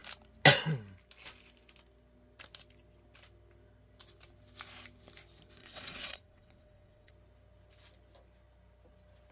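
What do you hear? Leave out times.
Crinkling plastic wrapping and foil booster-pack wrappers being handled, with scrapes and knocks of a cardboard tube.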